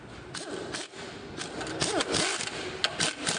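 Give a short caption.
Pneumatic screwdriver tightening bolts on a motorcycle's handlebar mounting.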